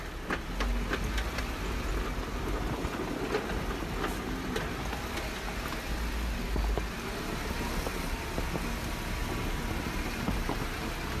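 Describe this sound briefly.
Jeep driving off-road: a steady low rumble with scattered small knocks and rattles.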